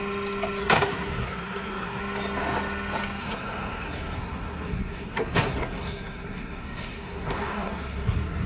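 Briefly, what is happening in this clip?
Hydraulic baler's power pack running with a steady hum while plastic waste (bottles, film) cracks and snaps irregularly in the baling chamber.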